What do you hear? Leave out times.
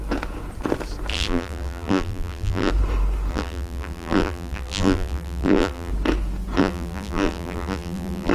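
Close-miked biting and chewing of dry white Turkestan edible clay chunks. It is a steady, irregular run of sharp crunches, with a few louder bites standing out.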